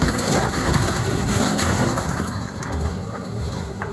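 Timber framing and siding of a wooden house wall splintering and crashing down as an excavator bucket pulls it in. A dense crackle of breaking wood and falling debris lasts about two seconds, then dies away. Under it, the Caterpillar excavator's diesel engine runs steadily.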